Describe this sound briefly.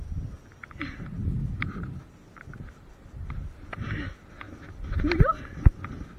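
Footsteps crunching through snow, with bumps and rustling from handling a plastic sled, picked up close on a body-worn action camera's microphone.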